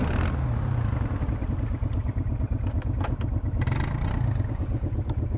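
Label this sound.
ATV engine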